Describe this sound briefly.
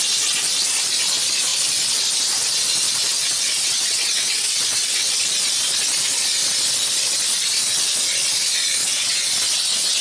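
Steady, unbroken hiss of a high-pressure steam jet from a 20-bar steam car washer's spray gun, played along a car's body panels.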